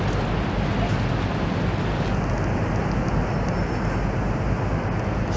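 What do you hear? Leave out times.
River tour boat underway, its engine giving a steady low drone under a constant rushing noise.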